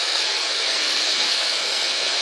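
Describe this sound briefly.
Hand-held hair dryer blowing steadily at close range, a loud even rush of air with a faint low hum.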